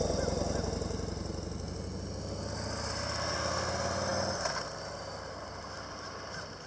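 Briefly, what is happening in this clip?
A motorcycle engine running as the bike rides around.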